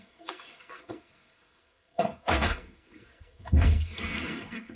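Two clusters of hard knocks and clatter, about two and three and a half seconds in, as die-cutting plates and a metal die are handled on a work table. The second is followed by a short rustle and a few small clicks.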